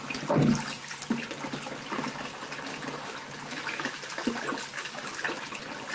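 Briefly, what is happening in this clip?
Kitchen tap running steadily into a sink while cutlery is rinsed under the stream. A few short knocks and splashes come through the water sound.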